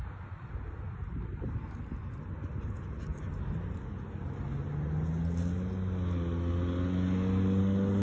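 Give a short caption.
A motor vehicle's engine running with a steady low hum.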